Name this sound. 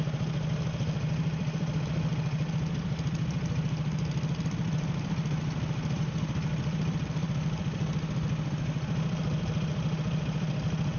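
racing car engine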